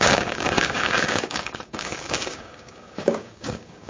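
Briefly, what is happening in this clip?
Paper and packaging rustling and crinkling as an instruction manual is taken out and handled.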